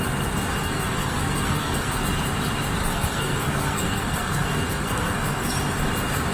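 Steady low background rumble with a hiss over it, unchanging throughout. About five and a half seconds in comes one faint, short, high-pitched chirp that falls in pitch.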